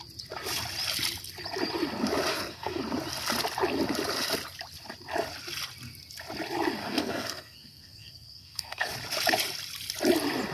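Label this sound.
water splash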